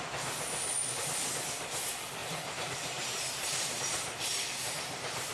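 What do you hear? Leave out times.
A JR Freight container train hauled by an EF210 electric locomotive passing close by. The wagons' wheels clatter rhythmically over the rail joints.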